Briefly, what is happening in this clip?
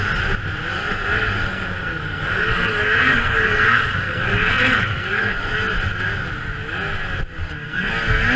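Snowmobile engine at racing speed, heard from the rider's helmet, revving up and falling back again and again as the throttle is worked, over a steady hiss of wind and track noise.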